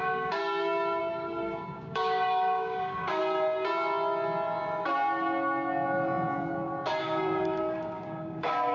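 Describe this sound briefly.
Church bells of a five-bell Ambrosian-system ring cast by the Barigozzi foundry, swung full circle by rope and struck one after another.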